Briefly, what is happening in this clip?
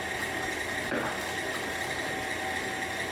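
Knife chopping pecans on an end-grain wooden cutting board: three sharp knocks of the blade on the wood.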